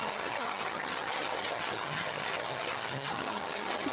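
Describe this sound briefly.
Steady rush of running water in a polar bear pool, with faint voices in the background.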